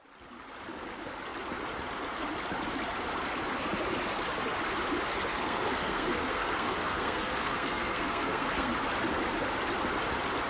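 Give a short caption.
Steady rush of falling water, like a waterfall.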